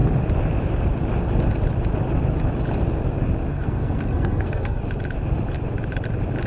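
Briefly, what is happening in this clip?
Motorcycle being ridden along a rough dirt track: a steady, loud rumble of engine and road noise mixed with wind on the microphone.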